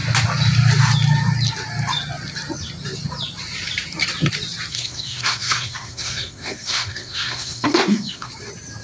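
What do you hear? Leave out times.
Small birds chirping over and over in short, sharp high notes.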